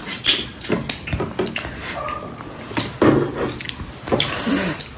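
Close-up eating sounds: irregular chewing and biting with wet mouth smacks, and a few short, sharp clicks.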